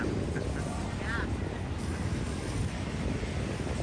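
Steady low outdoor rumble, with a couple of faint short high calls about a second in.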